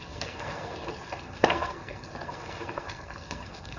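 Spatula stirring rice through simmering tomato water in a nonstick pan: faint sloshing and simmering with a few soft scrapes against the pan, the clearest about one and a half seconds in.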